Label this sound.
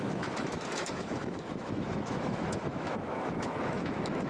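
jet airliner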